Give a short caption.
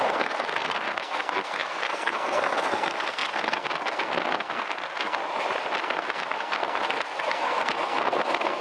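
Moving passenger train heard from an open carriage window: a steady rushing noise with wheels clattering over the rails in frequent small knocks.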